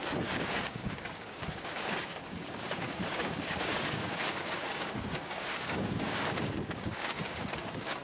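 Wind buffeting the camera microphone in gusts, a steady rushing noise that swells and eases every second or two.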